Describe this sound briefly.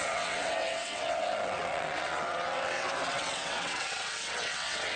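Vintage racing motorcycles passing close through a bend, their engines running with a pitch that rises and falls as they slow for the corner and pull away again.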